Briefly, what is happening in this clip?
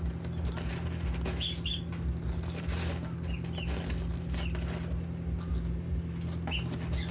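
Domestic hen moving about a nest box.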